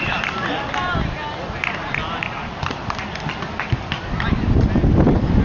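Players' voices calling out across an outdoor sand volleyball court, with scattered sharp claps and clicks. A low rumble swells near the end.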